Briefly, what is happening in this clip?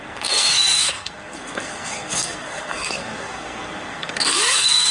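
Handheld power drill with a larger bit, run in reverse, boring a recess for a screw head into a 1x2 wood board. There are three runs, each spinning up with a steady high motor whine.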